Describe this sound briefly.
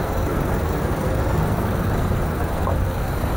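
Engines of several vintage open-top Land Cruiser-style jeeps running as the convoy pulls away at low speed, a steady low rumble.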